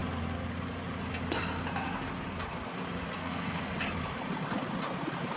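Engine of a large Caterpillar forklift running steadily as the forklift drives and turns, with a low hum and a few light knocks.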